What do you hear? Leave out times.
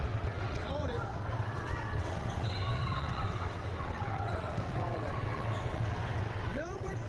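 Busy volleyball gym: a babble of players' and spectators' voices with occasional shouts, volleyballs being struck and bouncing on the court floor, over a steady low hum, all echoing in the large hall.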